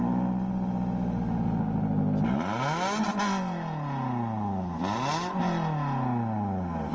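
2013 Toyota RAV4's 2.5-litre four-cylinder engine, heard at the exhaust tip, idling steadily and then revved three times with the vehicle standing still. Each rev climbs quickly and sinks back slowly.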